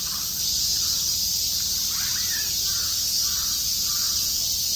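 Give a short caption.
Crows cawing again and again over a steady high-pitched drone of insects.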